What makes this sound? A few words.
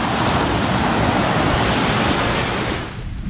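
waves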